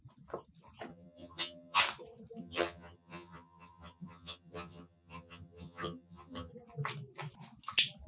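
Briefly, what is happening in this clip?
Close-miked eating sounds from a mouthful of rice and chicken curry eaten by hand: wet chewing with many sharp lip smacks and mouth clicks.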